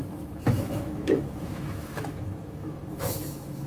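Raw chicken pieces being put into simmering spice paste in a clay pot: a couple of soft thuds about a second in, and a brief hiss near the end.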